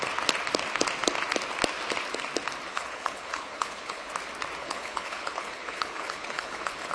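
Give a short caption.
Audience applauding.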